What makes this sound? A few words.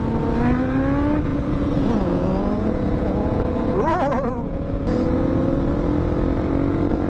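motorcycle engine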